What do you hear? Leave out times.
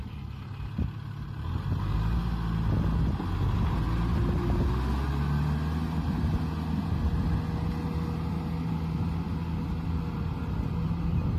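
Tractor diesel engine running steadily under load while it drags a disc harrow through deep paddy mud.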